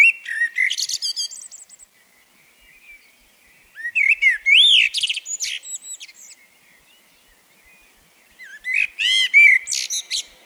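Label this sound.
songbird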